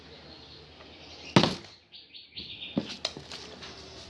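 Plastic water bottle landing on a table with one sharp thud about one and a half seconds in, followed a second later by several light knocks and clatter as it is handled again. A few short bird chirps come between.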